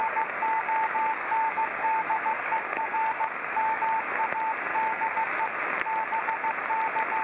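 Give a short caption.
Morse code (CW) from the VO-52 amateur radio satellite's Dutch transponder downlink, heard through a Yaesu FT-817 receiver. It is a steady-pitched beeping tone keyed in dots and dashes over a constant bed of receiver hiss.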